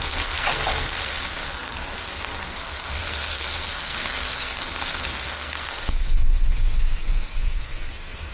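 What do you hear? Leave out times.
Thin slices of wagyu beef sizzling and frying in beef fat in an iron pan.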